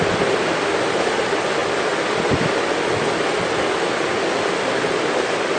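Steady, even rushing noise with no clear tone, with a faint low thump about two and a half seconds in.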